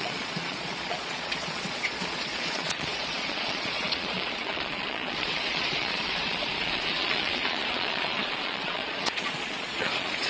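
Rain falling steadily and relentlessly, an even hiss of a downpour with a few faint ticks of individual drops.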